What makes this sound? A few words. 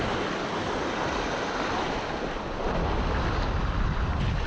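wind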